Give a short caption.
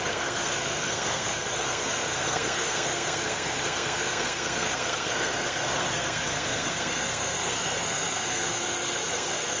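2015 Cummins ISX15 six-cylinder diesel engine idling steadily on a test stand, its speed unchanging.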